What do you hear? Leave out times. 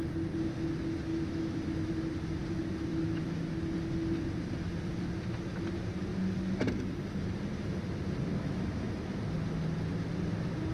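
Boeing 787-9 engines idling with the airliner stopped on the ground, heard inside the cabin at the window.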